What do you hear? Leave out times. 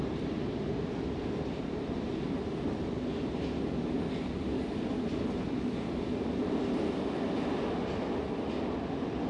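Cabin noise inside an 81-760/761 "Oka" metro car running between stations: a steady rumble of wheels on the rails and the car's running gear, with some clickety-clack, swelling a little now and then.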